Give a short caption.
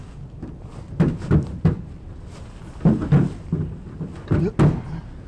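Men grunting and straining in short bursts as they heave a deer carcass up into a pickup truck's bed.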